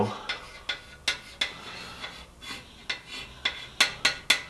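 Chalk scratching and tapping in short strokes on a steel welding-table top as lines are drawn, with a quick run of about five strokes near the end.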